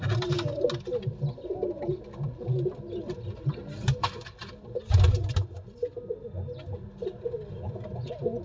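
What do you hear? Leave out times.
Domestic pigeons cooing, many calls overlapping steadily.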